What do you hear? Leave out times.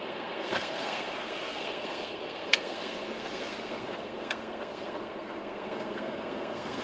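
Steady road and engine noise heard from inside a moving car, with a few sharp clicks.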